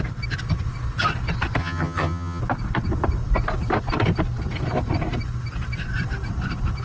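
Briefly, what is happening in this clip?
Steady low mechanical hum with irregular clicks and knocks over it, and a faint, evenly repeating high tick.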